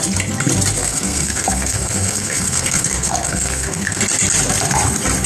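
Wire balloon whisk beating a runny egg and pumpkin-purée batter in a stainless steel bowl: a steady wet rattling and clinking of the wires against the metal, a little louder about four seconds in.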